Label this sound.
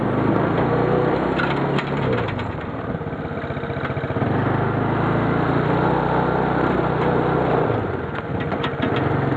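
ATV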